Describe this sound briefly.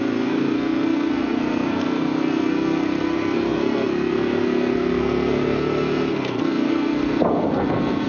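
Small motorbike engine running at a steady cruising pace, with rushing wind and road noise.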